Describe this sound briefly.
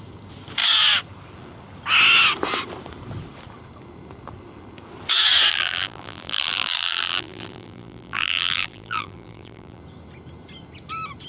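A group of white-winged choughs calling, a run of harsh, scratchy calls.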